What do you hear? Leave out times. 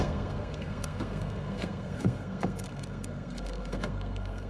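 Car door handling on a Porsche Cayenne.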